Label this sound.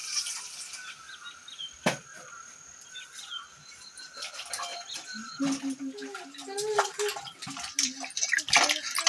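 water pouring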